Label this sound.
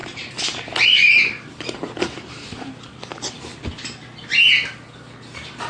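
bird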